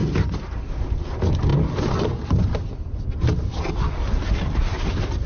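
Scattered knocks and thumps on a small boat's deck as a landed leopard shark flops on the floor mat and is handled, over a steady low rumble.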